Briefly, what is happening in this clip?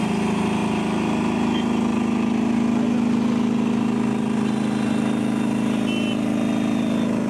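Air-cooled single-cylinder 186F diesel engine of a 5.5 kVA generator running steadily inside its soundproof canopy, a loud even hum.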